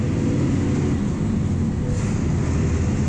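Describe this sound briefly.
The MWM 6.12 TCE six-cylinder turbodiesel of a VW 17.230 EOD bus running steadily under way, heard from inside the passenger cabin as a constant low drone.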